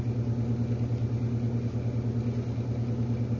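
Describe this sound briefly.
A motor running steadily with a low hum and a fast, even pulsing.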